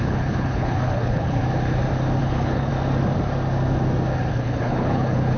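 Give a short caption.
ATV engine running at a steady cruising speed along a dirt trail, one even low engine note with a steady rushing noise of wind and tyres over it.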